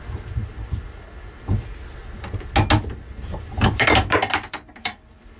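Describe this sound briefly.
Irregular metallic clinks and knocks from steel rammers, the aluminium tube holder and a one-ton arbor press being handled and worked on a bench, some with a brief high ring.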